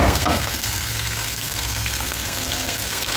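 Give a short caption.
Marinated chicken pieces frying in oil in a nonstick pan.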